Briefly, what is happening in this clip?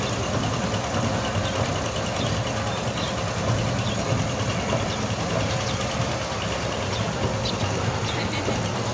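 Engine of a wooden river passenger boat running steadily, a low, even sound with little change in speed.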